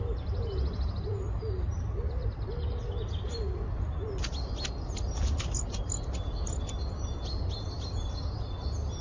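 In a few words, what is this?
bird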